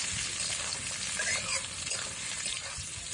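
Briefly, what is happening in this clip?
Sliced onions sizzling in hot oil in a metal wok, with a metal spatula scraping and clicking against the pan as they are stirred.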